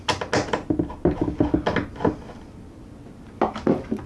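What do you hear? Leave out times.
Sharp clicks and light metallic taps of a screwdriver and small metal parts being handled inside an opened iMac's aluminium housing.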